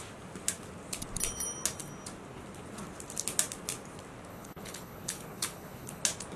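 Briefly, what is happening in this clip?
Wood fire of dry twigs and branches crackling in a small metal stove, giving irregular sharp pops and snaps.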